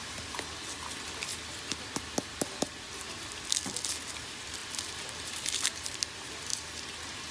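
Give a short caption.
The crisp fried pastry shells of cone samosas crackling and crunching as fingers squeeze them and break one open: irregular sharp crackles.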